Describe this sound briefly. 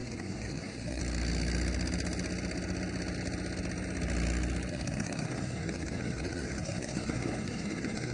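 Caterpillar 955 track loader's diesel engine idling steadily.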